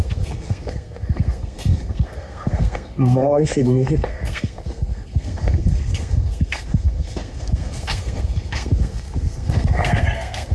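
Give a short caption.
Footsteps walking at a steady pace on a hard walkway, with a low rumble on the microphone throughout.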